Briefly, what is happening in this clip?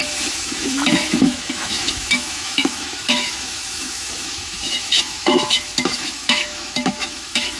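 Biryani masala sizzling as it fries in a pot while a ladle stirs it, with irregular scrapes and knocks against the pot.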